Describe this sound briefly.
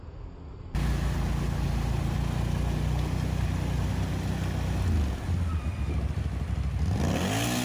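All-terrain vehicle engine revving up and down over and over, its pitch rising and falling in quick repeated waves, as it ploughs through deep floodwater.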